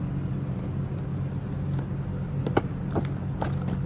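White cardboard packaging of an Apple Watch band being unfolded by hand: a few sharp crinkles and taps in the second half, the loudest a little before three seconds in, over a steady low hum.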